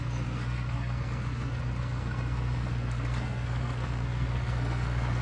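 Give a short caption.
Komatsu D20P small crawler bulldozer's diesel engine running steadily with a deep, even note as the dozer pushes and levels dirt with its blade.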